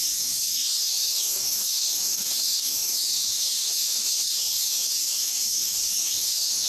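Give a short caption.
Cicadas singing: a loud, steady, high-pitched buzz.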